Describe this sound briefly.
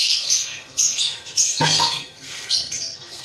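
Small birds chirping over and over in the background.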